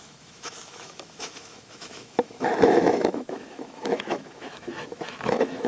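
Leafy branches rustling and dry fallen leaves crackling as someone moves through undergrowth and pulls at branches overhead, in irregular bursts with a louder rustle about three seconds in.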